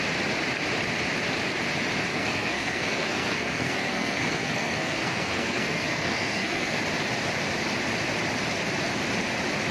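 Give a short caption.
Mountain river rushing over boulders in small white-water cascades: a steady, close rush of water.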